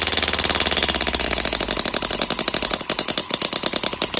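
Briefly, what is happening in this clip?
Miniature Shovelhead V-twin four-stroke gas engine model.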